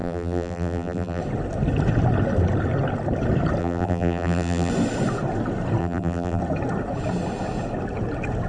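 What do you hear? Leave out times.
Underwater ambience through a diving camera's housing.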